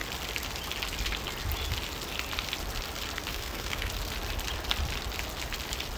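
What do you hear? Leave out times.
Heavy rain pattering and splashing on a wet surface: a steady dense hiss of countless drop impacts, with occasional low rumbles underneath.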